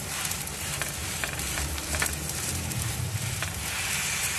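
A thin batter crepe sizzling on a flat iron griddle, a steady crackling hiss with scattered light taps and scrapes of a metal spatula. A low rumble runs underneath.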